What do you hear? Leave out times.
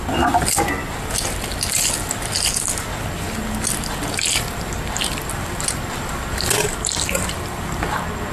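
Wet, sticky squishing and clicking of fingers mixing rice with paneer masala gravy, in short scattered bits with a few sharp clicks.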